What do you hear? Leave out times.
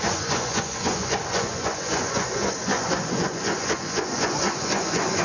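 Rebuilt Bulleid West Country class three-cylinder Pacific steam locomotive Hartland working its train. Its exhaust beats in a quick, even rhythm over a steady hiss of steam.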